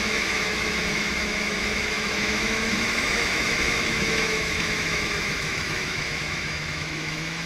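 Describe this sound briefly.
Snowmobile engine running at a steady cruising speed on a snow trail, its pitch shifting a little with the throttle.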